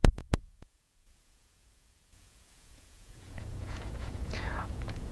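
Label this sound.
microphone switch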